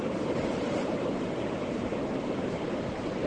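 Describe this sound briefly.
Ocean surf breaking offshore and washing up the sand: a steady rush that swells and eases as each wave comes in.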